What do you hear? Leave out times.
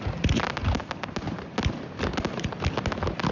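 Aerial fireworks display: shells bursting in irregular bangs.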